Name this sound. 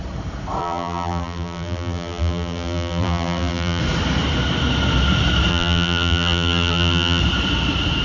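train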